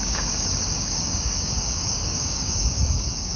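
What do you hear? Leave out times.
Cicadas droning in a steady high hiss.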